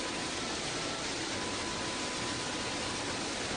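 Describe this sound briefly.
Laguna SmartShop 1 CNC router and its vacuum hold-down pumps running: a steady rushing hiss with a low hum.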